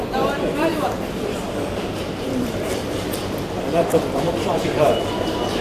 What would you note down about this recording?
Into the Maastricht station, a train is going to Heerlen. It's a small local train. People are waiting, embarking, the door closes and the train leaves.